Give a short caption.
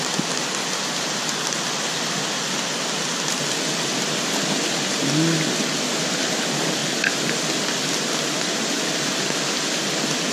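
Steady hiss of rain falling on a shallow, rocky stream, mixed with the water running over the riffle. Two sharp clicks stand out.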